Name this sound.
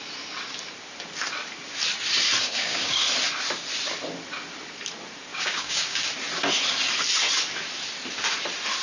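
dough handling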